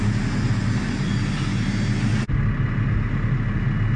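A vehicle engine idling steadily, with a momentary break about halfway through.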